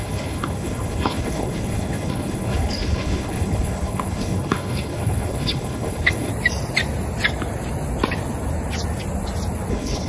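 Outdoor ambience with faint bird chirps and three sharp pops about three and a half seconds apart.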